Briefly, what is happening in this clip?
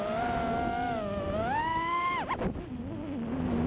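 5-inch FPV quadcopter's brushless motors (EMAX RS2205-S 2300KV) and three-blade props whining, the pitch swooping up and down with each throttle change.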